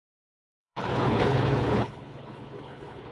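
Silence for about the first second, then a motor starts up loud for about a second and drops to a steady, lower running hum.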